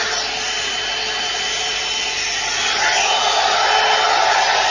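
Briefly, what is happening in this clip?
Hot air brush hair dryer, a duplicate of the Revlon One-Step, blowing steadily while styling hair. Its sound dulls and picks up again a few times.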